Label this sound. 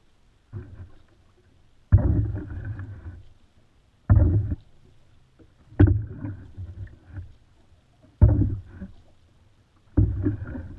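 canoe paddle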